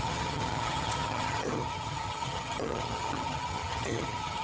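Meat cleaver chopping goat meat on a wooden butcher's block: three sharp strikes about a second apart, with a fainter knock or two between.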